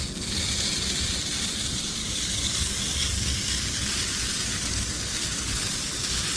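FrogTape painter's masking tape being peeled slowly and steadily off a freshly painted fibreglass hull, a continuous even hiss as the tape comes away to reveal the paint line.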